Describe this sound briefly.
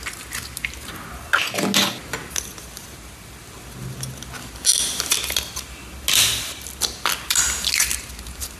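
Small thin plastic slime containers crackling and clicking as hands handle them and flip open their lids, in several short irregular bursts.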